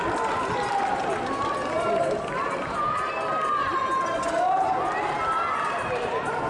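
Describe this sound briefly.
Crowd of spectators shouting and calling out to the runners in a relay race, many voices overlapping.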